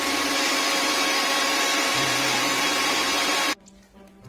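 Electric mixer grinder running, grinding cumin seeds and cardamom pods to powder: a steady motor-and-blade noise that starts abruptly and cuts off suddenly after nearly four seconds.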